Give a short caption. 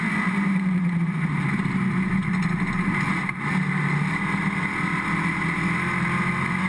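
Race car engine heard from inside the car, running hard on a dirt oval.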